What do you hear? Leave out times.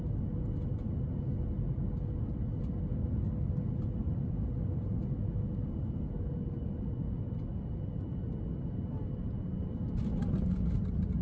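Cabin noise of a Boeing 737-800 on final approach and landing: a steady rumble of its CFM56 engines and airflow, with a thin steady whine.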